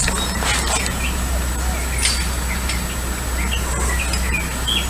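Birds chirping in short, scattered calls over a steady low hum, with a few soft clicks in the first couple of seconds.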